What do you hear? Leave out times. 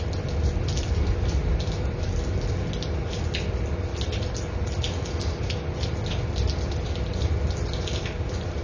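Steady rain falling, with frequent single drops dripping close by and a low rumble underneath.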